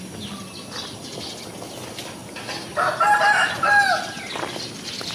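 A rooster crowing once, a call of a little over a second: a few short broken notes, then a final note that rises and falls. Small birds chirp faintly around it.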